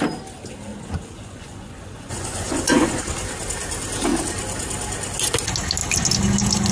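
A slotted steel spoon scraping and clinking against a steel pot as solid ghee is spooned in and starts to melt over a lit gas burner. Two faint clicks come at first, as the burner is set. From about two seconds in there is a steady hiss, with bursts of clinks and crackles near the end.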